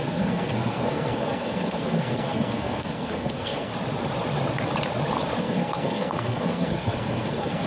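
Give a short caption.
A steady rush of shallow river water.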